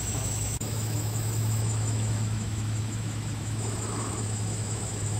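Steady, high-pitched chorus of insects buzzing and trilling in summer vegetation, over a low steady hum.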